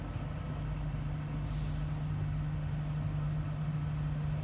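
Cabin noise of a Bombardier Innovia APM 100 rubber-tyred people mover moving out of a station: a steady low drive hum that comes in and grows louder within the first second, over a rolling rumble.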